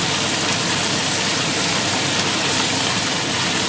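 Rice, grated carrot and spring onion frying in oil in a pot, a steady sizzle as they are stirred with a wooden spoon, with one light tap of the spoon just after the start.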